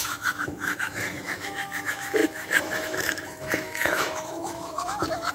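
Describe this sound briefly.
Toothbrush scrubbing teeth, a faint run of quick back-and-forth strokes.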